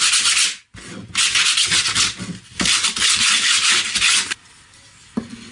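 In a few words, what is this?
woodworking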